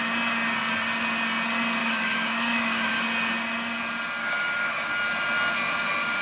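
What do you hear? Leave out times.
Electric food processor motor running with a steady whine as its blade chops spiced beef mince into kebab paste.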